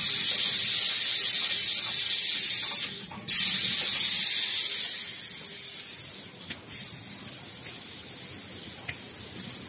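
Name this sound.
packaging machine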